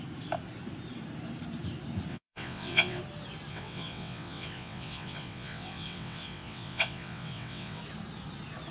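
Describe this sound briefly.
Kitchen knife cutting vegetables on a wooden chopping board, with scattered sharp taps of the blade hitting the board. Birds chirp in the background.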